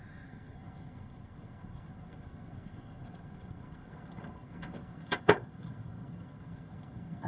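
Dime- to quarter-sized hail pattering steadily on a car's roof and glass, heard from inside the car. About five seconds in, two sharp loud bangs come close together as larger hailstones strike the car.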